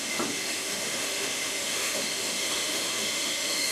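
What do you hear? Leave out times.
Motor-driven shutter of a small telescope dome sliding open: a steady, hissy whir.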